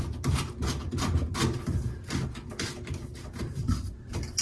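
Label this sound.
plastic pipe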